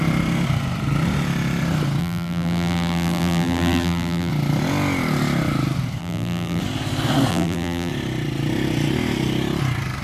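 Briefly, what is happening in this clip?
KTM enduro dirt bike engines revving up and down repeatedly as a rider picks his way up a rocky step, with the other bikes running behind.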